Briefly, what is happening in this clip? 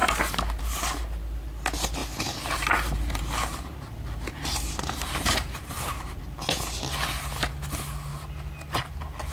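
Pages of a photobook being turned and handled by hand: irregular paper rustles and flaps throughout, faint overall.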